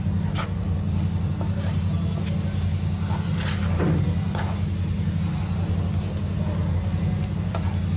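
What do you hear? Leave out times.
A spoon stirring wilting fenugreek leaves in a metal kadai, with scattered scrapes and knocks against the pan.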